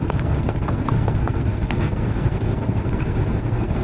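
Steady low hum of room and microphone noise, with a handful of light, irregular clicks in the first two seconds, like keys or a trackpad being tapped.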